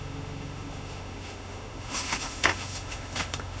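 Cardstock paper tags being handled and shuffled by hand: a few short paper rustles and light taps about two seconds in and again near the end, over a steady low hum.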